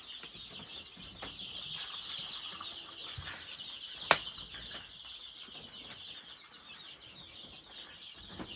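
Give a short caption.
Chickens clucking and wings flapping over a steady, high, dense chirping.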